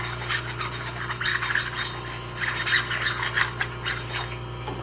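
Irregular scraping and rubbing of steel parts as the vise jaws are handled and shifted on the surface grinder's chuck. The scraping stops about four seconds in, over a steady low hum.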